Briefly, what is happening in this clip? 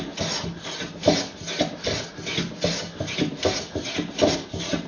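Qiang Sheng No. 5 bench plane taking quick, repeated strokes across hardwood (maple and walnut), each stroke the hiss of a shaving being sliced off.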